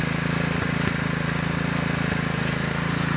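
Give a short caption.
The 14 hp Kohler engine of a 1993 Sears Craftsman lawn tractor running at a steady pitch as the tractor is driven on a hill climb.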